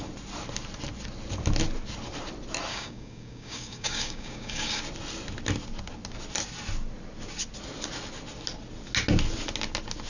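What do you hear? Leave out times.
LEGO 1×4 plates being handled and pressed together: a continual light rustle and scrape of small plastic pieces, broken by sharp clicks as plates snap on.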